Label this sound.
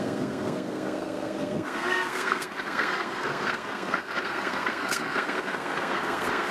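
tornado wind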